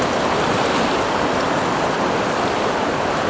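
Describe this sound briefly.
Steady rushing of the Klutina River's fast current, an even wash of water noise.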